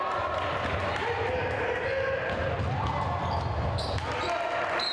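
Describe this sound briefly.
Basketball game sound in a gym: a basketball dribbling on the hardwood under continuous crowd and player voices.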